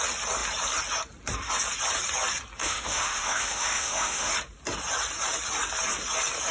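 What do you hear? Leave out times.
Egg-and-cheese carbonara sauce sizzling and bubbling in a nonstick frying pan while spaghetti is stirred through it, with light scraping of the utensils on the pan. The sizzle drops away briefly several times.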